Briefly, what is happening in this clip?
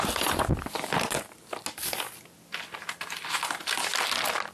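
Glossy magazine pages being handled by hand: crinkling, rustling and flipping in irregular bursts separated by short pauses.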